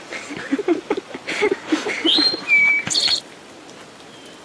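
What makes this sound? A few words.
laughter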